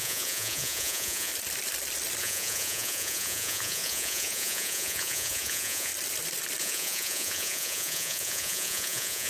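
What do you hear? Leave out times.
Small stream cascading over a low weir and down rocks: a steady rush of falling, splashing water.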